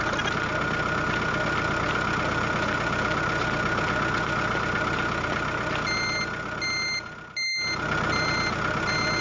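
Tractor engine running steadily, with a reversing alarm beeping about one and a half times a second from about six seconds in; both cut off abruptly near the end.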